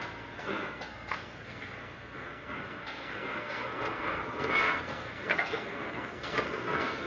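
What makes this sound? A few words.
machinery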